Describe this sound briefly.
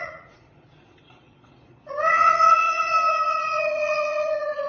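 A cat yowling in a spat with another cat.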